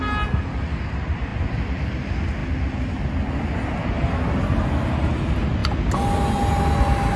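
Steady low wind rumble outdoors. About five and a half seconds in, a sharp click as the 2020 Yamaha R25's ignition is switched on, followed by the steady whine of its electric fuel pump priming before the engine is started.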